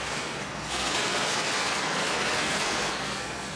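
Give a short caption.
A plastic sack being gripped and rummaged, rustling and crinkling in two long spells.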